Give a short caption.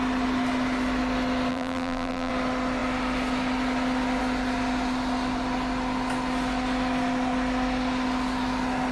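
A switched-on beauty treatment machine running with a steady pitched hum over a hiss.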